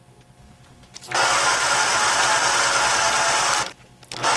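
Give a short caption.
Mini lathe machining a brass bar into a bushing.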